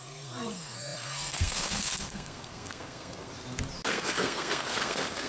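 Belgian Malinois giving a low, moaning grumble whose pitch wavers up and down for about two seconds. It is followed by rustling and handling noise, which grows louder after a sudden change about three and a half seconds in.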